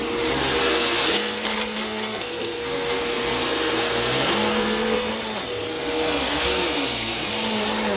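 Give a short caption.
Bissell Helix upright vacuum cleaner running with a steady motor whine, pushed back and forth over carpet.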